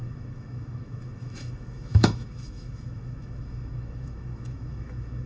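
Needle-nose pliers and wire clicking against a carved wooden popper lure as a wire is fitted into its nose, with one sharp click about two seconds in and a few faint ticks around it, over a steady low hum.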